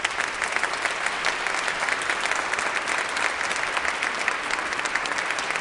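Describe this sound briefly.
Concert audience applauding.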